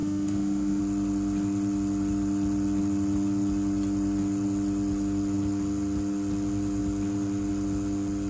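CNC-T4 rotary tattoo pen with a 5-round liner needle running steadily while pulling a line: a constant, even motor hum.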